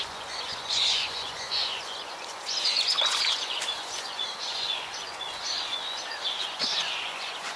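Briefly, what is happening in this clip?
Small songbirds singing in short, repeated high chirping phrases over a quiet outdoor background.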